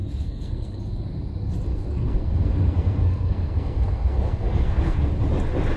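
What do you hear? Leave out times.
Electric tram running past on the adjacent track.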